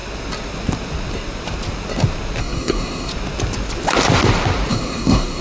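Badminton racket smashing a shuttlecock, a sharp crack about four seconds in, quickly followed by a second hit, with fainter taps and knocks of players moving on the court around it.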